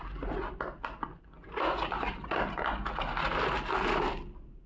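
Cardboard box and plastic bag rustling and crinkling as a bagged power adapter is pulled out of its small packaging box. Scattered rustles and clicks come first, then denser crackling from about two seconds in that stops shortly before the end.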